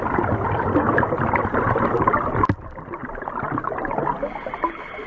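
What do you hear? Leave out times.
Muffled underwater rushing noise of water moving past a camera in a waterproof housing during a drift dive.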